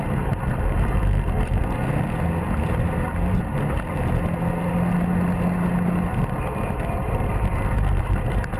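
Polaris RZR 800 side-by-side under way on a dirt track, its twin-cylinder engine running loud and continuous over the rumble of the ride, the engine note holding steady for a couple of seconds around the middle.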